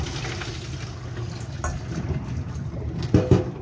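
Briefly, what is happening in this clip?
Tap water running into a stainless-steel sink and over cooked macaroni in a mesh strainer.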